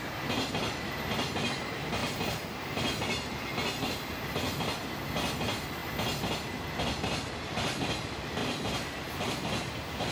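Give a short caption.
Container freight train wagons passing at speed over rail joints, the wheelsets striking each joint in a fast, regular clickety-clack rhythm.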